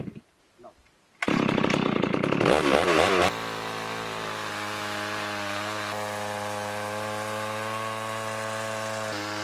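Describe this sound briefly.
Two-stroke chainsaw cutting through a felled log.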